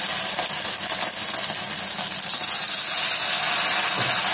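Batter-coated egg pieces deep-frying in hot oil in a steel pan, a steady sizzle that grows louder about two and a half seconds in.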